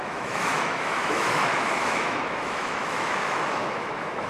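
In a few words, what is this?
ice skates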